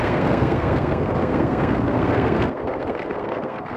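Wind buffeting the microphone over the road noise of a moving vehicle: a steady rushing rumble that eases somewhat about two-thirds of the way through.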